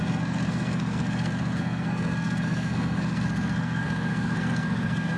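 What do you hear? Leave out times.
International Harvester 915 combine's 345 International V8 running steadily while the machine drives, with a thin high whine over the engine that slowly sinks in pitch.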